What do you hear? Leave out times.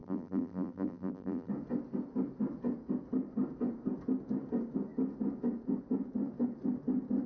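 Gauge 1 Märklin model freight train running past.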